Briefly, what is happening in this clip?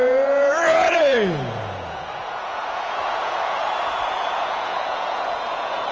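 A ring announcer's amplified voice holding one long, drawn-out 'ready' over the arena PA, slowly rising in pitch.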